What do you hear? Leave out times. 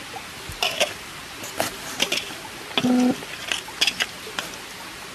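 Scattered light clicks and taps of a steel serving spoon and of hands eating off leaf plates, over a faint steady hiss.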